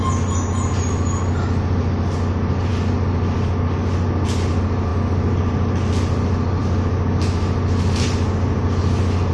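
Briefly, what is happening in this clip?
A steady, unchanging low machine hum, with a few faint clicks and taps scattered through it.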